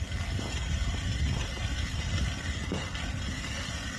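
Hand-cranked ice auger boring into lake ice: a steady grinding scrape of the spiral blade as the crank is turned, with one short sharp click about three seconds in.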